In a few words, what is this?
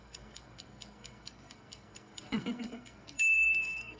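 timer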